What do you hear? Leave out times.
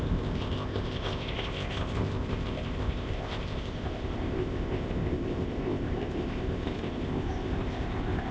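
A train, led by an EMD SD9 diesel locomotive pushing the Krauss-Maffei diesel-hydraulic 9010, rolling along: the diesel engine running steadily, with the wheels clicking over the rail joints.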